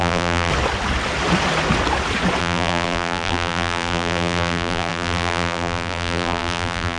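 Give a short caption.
Wind gusting on the microphone over a steady rush of wind and river water. A few sharp clicks stand out.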